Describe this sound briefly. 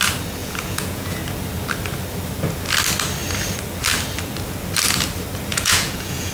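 Plastic 3x3 Rubik's cube being turned by hand: sharp clicks of the layers snapping round, in irregular runs of quick turns with short pauses between.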